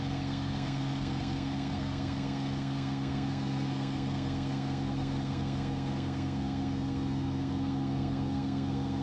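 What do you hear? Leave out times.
Aerobatic airplane's piston engine and propeller running steadily, heard from inside the closed cockpit, the pitch holding level throughout.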